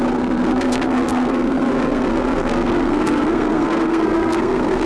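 Loud, steady riding noise from a camera carried on a moving bicycle: wind buffeting the microphone and road rumble, with a steady hum and scattered sharp clicks.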